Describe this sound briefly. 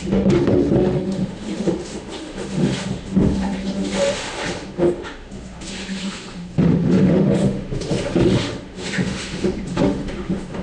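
Water running and sloshing in a stainless steel sink as a clear plastic refrigerator drawer is scrubbed and rinsed.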